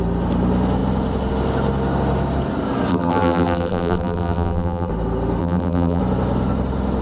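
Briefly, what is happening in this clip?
Heavy truck diesel engine pulling under load.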